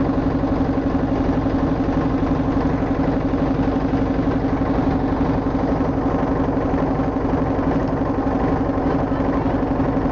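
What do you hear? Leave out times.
Motorboat engine running steadily at an even speed: a constant, unchanging note with fast, regular firing pulses.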